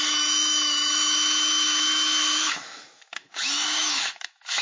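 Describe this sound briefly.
Cordless DeWalt 20V drill boring out a stripped cylinder-head bolt hole in the engine block through a Time-Sert thread-repair drill guide.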